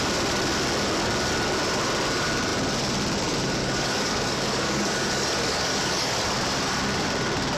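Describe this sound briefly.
A running helicopter.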